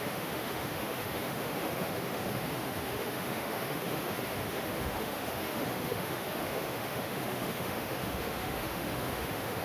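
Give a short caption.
Shallow rocky stream rushing and splashing over boulders and stones, a steady, even rush of water.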